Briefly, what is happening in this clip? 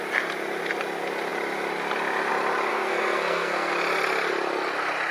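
A motor vehicle engine running, steady in pitch.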